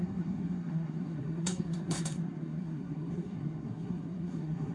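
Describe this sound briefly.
Instant Vortex air fryer preheating, its fan running as a steady hum with a constant tone, with occasional light clicks.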